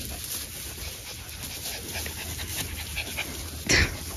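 A dog panting quietly, with one short, sharp sound near the end.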